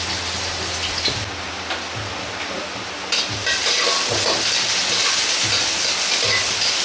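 Ginger and carrot strips sizzling in a wok over a high flame while a steel wok ladle stirs them, scraping and knocking against the pan. The knocks come more often from about three seconds in.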